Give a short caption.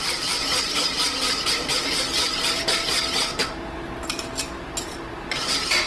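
Wire whisk beating egg yolks into a hot sugar mixture in a stainless steel bowl, the wires scraping and clattering against the metal in rapid strokes.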